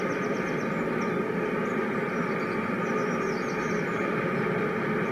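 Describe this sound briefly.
N gauge model coal train of loaded open wagons running past, with the steady rolling noise of small metal wheels on the rails.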